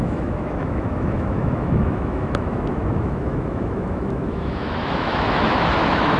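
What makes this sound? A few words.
outdoor ambience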